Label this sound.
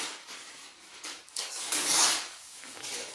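wrapping paper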